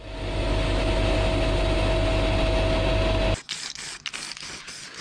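Air nozzle in an abrasive blasting cabinet hissing steadily over a low hum and a steady whistling tone, cut off abruptly about three and a half seconds in. Then an aerosol spray-paint can hisses in uneven spurts.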